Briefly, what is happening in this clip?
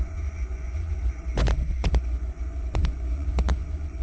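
Wind rumbling on the microphone of a camera mounted on a racing bicycle at speed.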